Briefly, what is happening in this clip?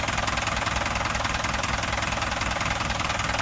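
Mahindra 585 XP tractor's diesel engine running steadily with a low pulsing clatter.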